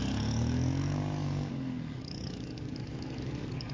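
Motorcycle engines running as motorbikes ride up a dirt track; one engine's pitch rises over the first second and a half, then the sound settles into a steadier, slightly quieter hum.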